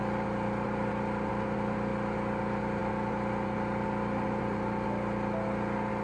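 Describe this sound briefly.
High-pressure drain jetter running steadily while its hose is fed down a drain, the engine and pump giving a constant drone that holds one pitch throughout.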